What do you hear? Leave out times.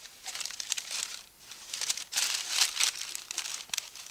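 Baking paper crinkling and rustling as it is gathered up around a ball of dough and pressed into a wooden bowl.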